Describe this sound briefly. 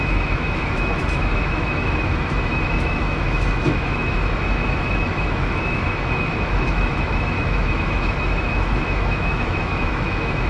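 Commercial kitchen ventilation running: a steady rushing noise with a constant thin high whine, and a few faint clicks of utensils.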